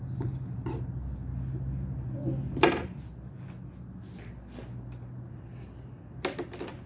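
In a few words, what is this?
scissors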